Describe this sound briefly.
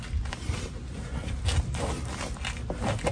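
Movement sounds from stick-fighting drills: a string of short rustles and swishes as a Kali stick is drawn and swung and feet shift on grass and dry leaves, over a low steady rumble.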